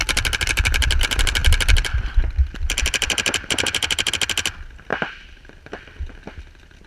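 Paintball marker firing rapid strings of shots: two long bursts of about two seconds each, then a few single shots near the end.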